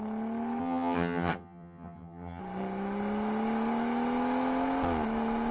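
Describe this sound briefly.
BMW 340i's B58 turbocharged straight-six with an M Performance exhaust, heard from inside the cabin: it runs steadily at light throttle.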